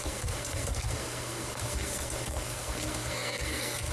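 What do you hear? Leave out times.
Typing on a computer keyboard: irregular key clicks and thumps in quick clusters with short pauses.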